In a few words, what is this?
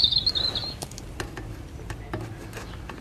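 bird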